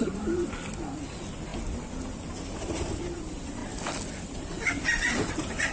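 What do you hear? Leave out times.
A flock of domestic pigeons feeding.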